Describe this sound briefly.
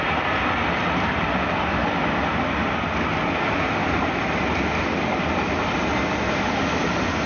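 British Rail Mark 1 passenger coaches rolling past at close range: a steady, continuous noise of wheels running on the rails.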